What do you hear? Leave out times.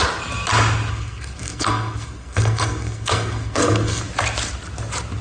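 Glitter slime pressed and poked with the fingers.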